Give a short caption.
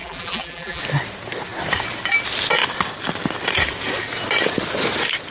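Spade digging into earth.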